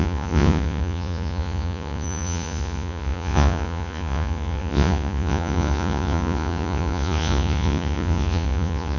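Automated side-loader garbage truck running with a steady low rumble, with sharp clunks and knocks at the start, about half a second in, and around three and a half and four and a half seconds in.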